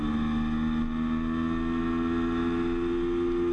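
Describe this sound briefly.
Sport bike engine heard on board at track speed.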